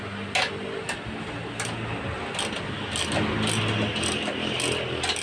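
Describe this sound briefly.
Socket ratchet wrench clicking in quick, uneven runs as it is swung back and forth on a motorcycle rear-shock spring compressor.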